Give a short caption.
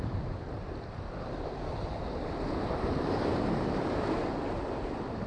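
Ocean surf breaking and washing over shoreline rocks, with wind rumbling on the microphone.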